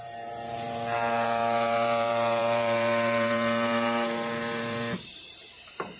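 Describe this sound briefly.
Pneumatic oscillating knife on a CNC cutting machine running.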